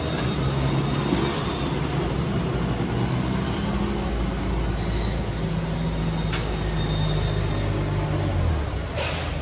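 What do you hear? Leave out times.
Market background noise: a steady low engine rumble with indistinct voices mixed in.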